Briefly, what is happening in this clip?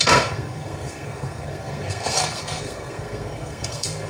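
Spatula and serving utensils knocking and scraping against a wok and a serving plate while prawn masala is stirred and served.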